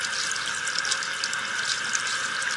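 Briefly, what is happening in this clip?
Handheld shower sprayer at a salon shampoo basin running steadily, water spraying through hair and splashing into the basin. It makes a constant hiss with small patters and drips.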